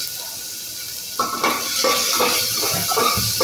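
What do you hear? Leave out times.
Chopped onion frying in hot oil in an aluminium pressure cooker, a steady sizzle.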